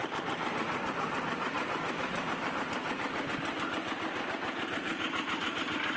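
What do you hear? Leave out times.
Single-cylinder stationary diesel engine driving a concrete mixer, running steadily with a fast, even beat.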